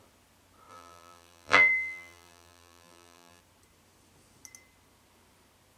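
Metal tweezers knocking a small glass beaker: one sharp clink that rings on in a single high tone for most of a second. A lighter double tick with a brief ring follows a few seconds later.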